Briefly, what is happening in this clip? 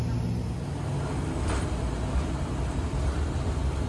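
ATR 72 turboprop engines and propellers heard from inside the cabin through a landing.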